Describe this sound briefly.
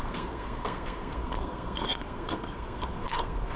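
Scattered small clicks and taps.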